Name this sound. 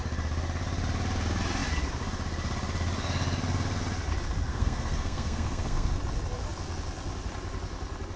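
motorcycle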